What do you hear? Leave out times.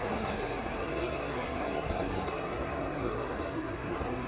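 Loud, steady jet-engine noise of an Airbus A319 airliner landing and rolling out on the runway.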